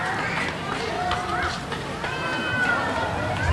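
Overlapping chatter of many voices, adults and children, in an audience; no single voice stands out.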